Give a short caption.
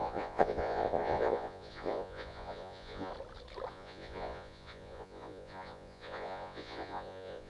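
Water sloshing and splashing in irregular strokes as people wade on foot through a shallow stream bed.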